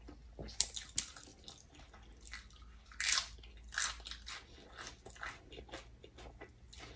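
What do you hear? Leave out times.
Close-miked mouth sounds of a person chewing and biting food, with crisp crunches of fresh raw leafy herbs.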